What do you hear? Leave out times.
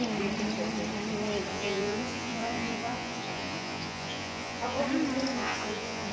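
Indistinct voices talking, with no clear words, over a steady background hiss.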